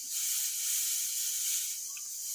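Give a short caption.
Steady, high-pitched insect drone.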